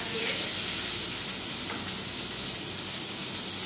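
Food sizzling steadily in hot oil in a stainless saucepan while it is stirred with a wooden spatula, a continuous high hiss over a low steady hum.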